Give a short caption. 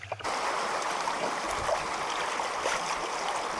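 Rushing river water around a canoe running a riffle.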